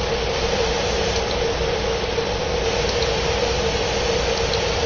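Steady hiss of room noise with a steady mid-pitched hum, and faint double clicks of a computer mouse about every second and a half.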